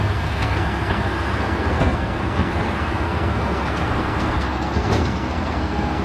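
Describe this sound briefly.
Kubota tractor engine running under load while the Claas Variant 465 RC round baler picks up and rolls hay into a bale.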